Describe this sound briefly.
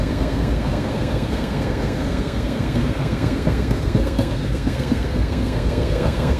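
Freight cars of a long mixed freight train rolling past: a steady, loud rumble of steel wheels on rail.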